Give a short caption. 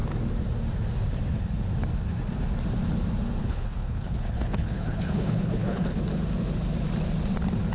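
Racing kart engine running at speed, heard from an onboard camera on the kart, loud and continuous with heavy low rumble.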